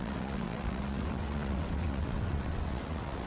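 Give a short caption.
Battered potato pieces sizzling in a large wok of hot oil, over street noise with voices.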